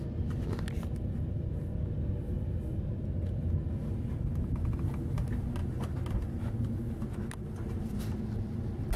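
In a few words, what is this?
door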